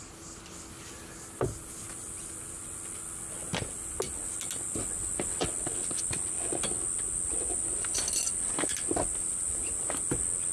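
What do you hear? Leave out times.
Irregular metallic clicks and knocks of a socket wrench and spanner against the rear brake caliper while a tight caliper bolt is worked loose.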